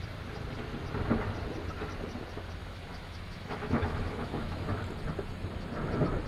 虷仔崙橋, Jinlun, Taimali Township - On the river bank
On the river bank, Stream sound, Bird call, Factory construction sound behind
Binaural recordings, Sony PCM D100+ Soundman OKM II